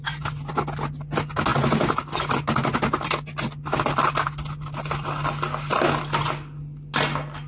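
Crushed ice being scooped with a spoon from a plastic tub into a drinking glass: a run of quick clicks, scrapes and clinks, fastest about one and a half seconds in, with a last clink near the end.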